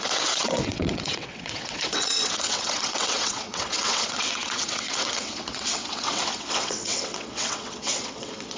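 Plastic bag of white powder crinkling and crackling as it is handled and tipped over a bowl, with one sharp crackle about two seconds in.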